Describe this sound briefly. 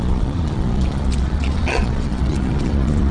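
A raccoon eating.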